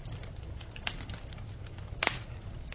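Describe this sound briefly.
Wood fire crackling in a fireplace: sharp, irregular pops and snaps over a steady low rumble.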